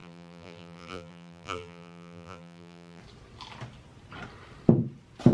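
Close-up eating sounds: chewing and crunching crispy fried chicken tenders, with scattered small clicks and mouth smacks, and two louder smacks near the end.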